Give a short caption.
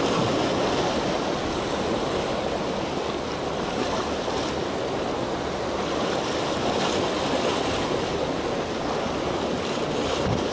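Powerboats running through rough inlet surf: a low engine hum under the rushing of breaking waves and spray, with wind buffeting the microphone.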